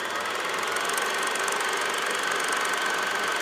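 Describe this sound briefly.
Film projector running.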